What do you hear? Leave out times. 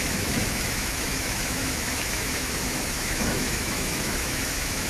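Rushing, churning water pouring into a canal lock chamber through the openings under the gate as the lock fills.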